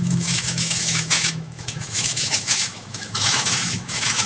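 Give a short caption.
Thin plastic bags crinkling and rustling in irregular bursts as bagged portions of meat are handled and the bags twisted and knotted shut.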